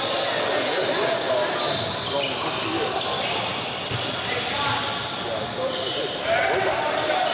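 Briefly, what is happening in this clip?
Basketball game play in a large gym: a ball bouncing on the hardwood court, sneakers squeaking, and players and onlookers calling out.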